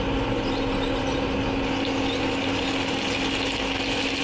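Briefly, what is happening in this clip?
Chicken sizzling in oil in a pan over a steady low hum.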